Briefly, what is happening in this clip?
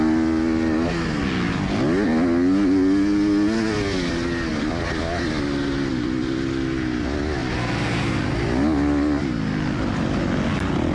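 KTM 250 SX-F's four-stroke single-cylinder engine at race pace, its pitch repeatedly climbing and dropping off as the throttle is opened and closed.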